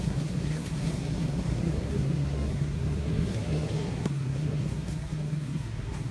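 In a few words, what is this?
engine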